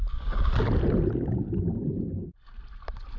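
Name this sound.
pool water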